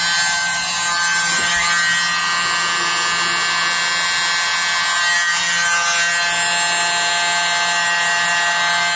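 Handheld mini air blower's small electric motor running steadily with an even hum, blowing air over wet acrylic paint to push it across the canvas in a Dutch pour.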